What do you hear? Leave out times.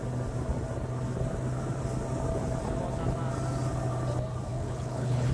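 Outboard motor running steadily at speed, with wind buffeting the microphone and the rush of the boat's wake.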